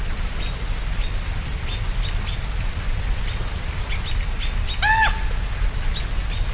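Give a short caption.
Birds chirping steadily, with three louder, clearer calls.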